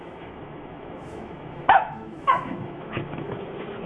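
Small dog barking in play: two short, loud barks about half a second apart, then a fainter third one.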